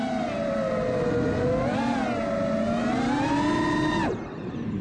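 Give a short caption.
FPV quadcopter's electric motors and propellers whining in flight, the pitch rising and falling with the throttle.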